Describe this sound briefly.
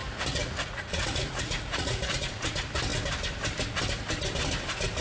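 Wright R-975 nine-cylinder radial engine of a BT-15 trainer running on a ground run.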